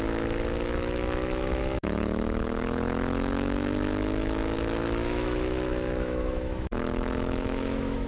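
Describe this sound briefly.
Yamaha Ténéré 700's 689 cc parallel-twin engine, through an Akrapovic exhaust, running under way as the bike is ridden.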